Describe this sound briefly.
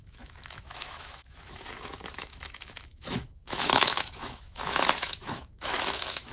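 Hands squeezing and kneading slime mixed with foam beads, giving dense crackling and crunching.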